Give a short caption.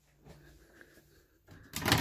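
A series of sharp knocks and rattles.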